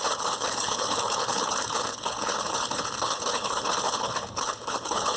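A bag of chips being shaken to coat them in seasoning: continuous rapid crinkling of the bag with the chips rattling inside.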